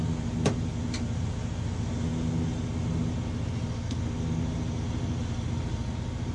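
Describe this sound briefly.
Manitex 50128 boom truck's diesel engine running steadily, heard from inside the crane cab, while the crane swings a load.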